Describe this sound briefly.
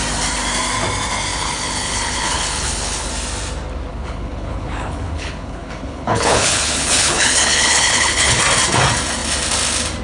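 ABB industrial robot arc welding.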